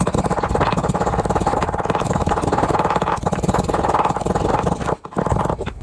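Wooden pestle crushing garlic cloves in a bamboo mortar: a fast, dense rattle of short strokes that breaks off briefly about five seconds in, then resumes for a moment.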